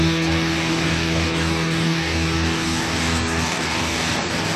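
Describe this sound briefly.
Cessna 172's piston engine and propeller droning steadily in level flight, heard inside the cabin as a constant hum over a wash of wind and engine noise.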